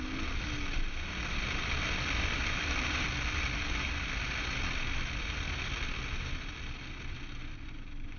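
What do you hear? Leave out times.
Ford Focus ST 2.5's turbocharged five-cylinder engine.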